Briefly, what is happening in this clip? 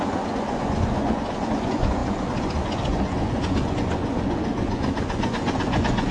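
Steady rumble and rattle of a 7½-inch gauge live-steam train's riding cars rolling along the track, with fine rapid clicking from the wheels and couplings.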